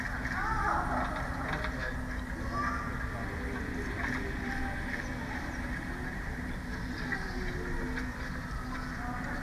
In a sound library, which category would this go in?
Soundscapes > Nature